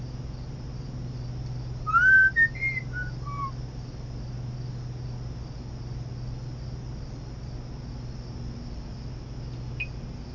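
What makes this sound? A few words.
parrot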